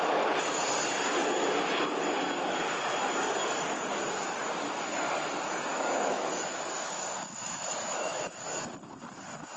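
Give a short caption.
Jet engines of a Boeing 737-800 at takeoff power during its roll and climb-out.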